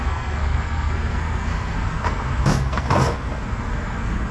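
Tow truck engine running with a steady low rumble, with two sharp knocks about two and a half and three seconds in and a short clatter at the very end.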